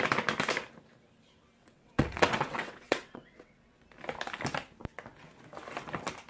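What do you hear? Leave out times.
Paper carrier bag rustling and crinkling in four bursts as a hand rummages inside it and lifts a phone box out, with a few sharp clicks among them.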